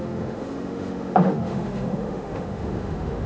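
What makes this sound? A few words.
car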